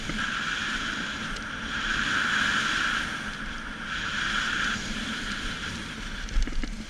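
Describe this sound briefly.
Skis running down a groomed run: the hiss and scrape of the edges on packed snow, swelling and easing with each turn, over wind rumbling on the microphone.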